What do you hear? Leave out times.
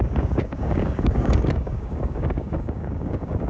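Wind buffeting the microphone of a camera held out of a moving vehicle's window, a gusting rush with crackling spikes over the low road rumble.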